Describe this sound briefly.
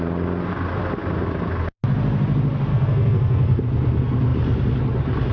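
A SEAT León's engine revving up as the car accelerates away.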